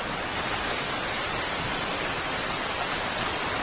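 Steady rainfall, an even hiss that does not change.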